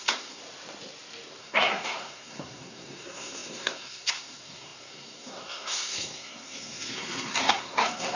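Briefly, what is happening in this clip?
Meat sizzling on a barbecue grill with a steady hiss, broken now and then by the spatula scraping and tapping against the grill grates as the chicken and burgers are turned.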